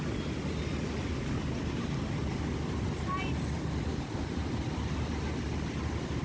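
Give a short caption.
Steady low outdoor rumble of wind on the microphone and distant traffic, with faint voices in the background.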